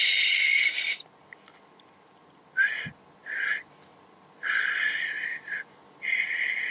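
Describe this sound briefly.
A learner's attempts at whistling through pursed lips: a string of about eight short, breathy blows, mostly rushing air with a faint whistle tone in it.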